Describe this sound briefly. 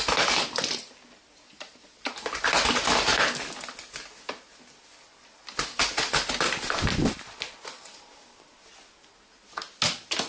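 Carrion crow bathing in a plastic bucket of water.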